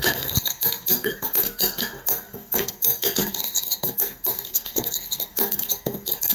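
Metal spoon stirring an oily chili sauce in a ceramic bowl, clinking and scraping against the bowl in quick, irregular light strokes.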